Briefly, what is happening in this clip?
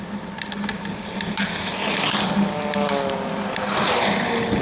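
Riding noise from a bicycle on a concrete road.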